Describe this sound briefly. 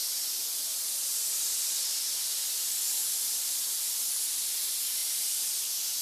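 Many snakes hissing at once: a dense, steady wash of overlapping high hisses, single hisses swelling and fading within it.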